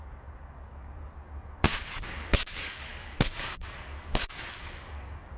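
Small firecrackers exploding: four sharp, loud bangs about a second apart, starting about one and a half seconds in, each with a short echo.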